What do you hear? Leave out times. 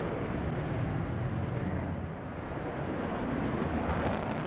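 Mitsubishi F-15J Eagle fighter jet's twin engines heard as it flies a display manoeuvre overhead.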